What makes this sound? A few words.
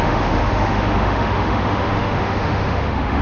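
wind noise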